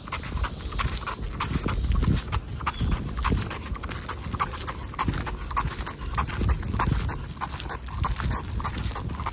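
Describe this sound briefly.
A Cavalier King Charles spaniel walking on a leash over wet asphalt, panting in a quick, even rhythm, with the patter of its steps and the walker's footsteps.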